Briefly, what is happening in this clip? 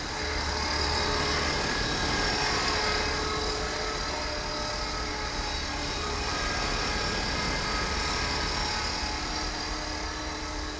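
Radio-controlled model helicopter in flight: its motor and rotor blades give a steady high whine that swells and eases as it manoeuvres.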